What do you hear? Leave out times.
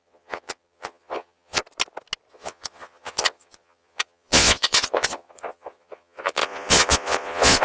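Scattered small clicks and knocks of wood and tools being handled.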